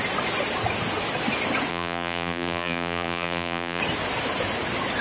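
Small waterfall pouring into a pool: a steady rush of falling water with scattered splashes.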